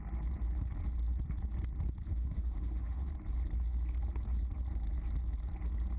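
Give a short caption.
Loud, steady low rumble of wind buffeting and ride vibration on a handlebar-mounted camera's microphone as a mountain bike rolls along a dirt singletrack, with small knocks and rattles from the rough trail.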